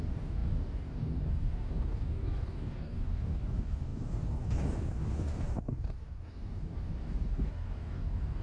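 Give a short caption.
Wind buffeting the microphone of a camera mounted on a moving car, over a steady low rumble from the car's engine and tyres.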